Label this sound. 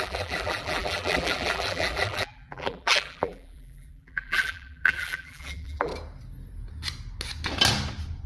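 hand tool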